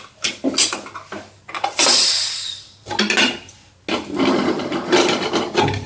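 Aluminium pressure cooker being opened: metal clicks and knocks as the lid and handle are unlocked, a short hiss about one and a half seconds in, then the lid scraping against the rim as it is worked loose and lifted out.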